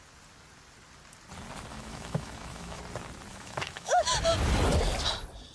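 Rain falling, light at first, growing heavier about one and a half seconds in and swelling into a loud downpour, with a short voiced cry about three and a half seconds in. The rain cuts off suddenly near the end.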